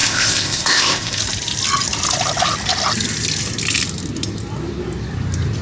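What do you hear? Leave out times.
Water running from a tap and splashing onto a concrete floor as steel dishes are rinsed under it.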